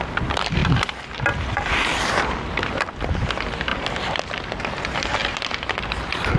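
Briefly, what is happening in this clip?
Ice hockey skates carving and scraping across the ice, with the stick blade tapping and pushing the puck in many sharp clicks.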